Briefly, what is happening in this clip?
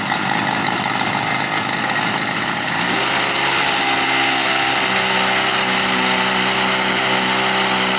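Small engine of a radio-controlled flex-wing drone running with its rear pusher propeller, a steady loud buzz.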